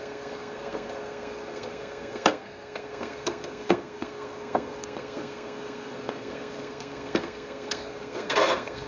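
Screwdriver working the last screws out of a sheet-metal access panel on a cryostat cabinet: scattered metallic clicks and taps, then a rough scraping rattle about eight and a half seconds in as the panel comes off. A steady hum runs underneath.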